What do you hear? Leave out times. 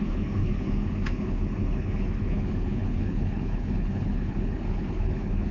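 Steady low rumble of the coastal ship MS Lofoten's engines and machinery, heard inside a small cabin.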